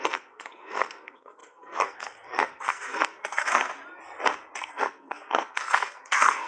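Shaved ice crunching in big mouthfuls close to a clip-on mic: a run of crisp crunches about two a second, with a metal spoon scraping into the ice heap for the next scoop.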